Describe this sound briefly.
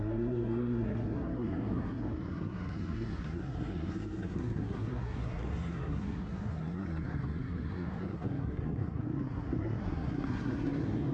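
Motocross bike engine heard from the rider's helmet, revving up and dropping back over and over as the rider accelerates, shifts and rolls off around the track, with a steady rush of wind noise.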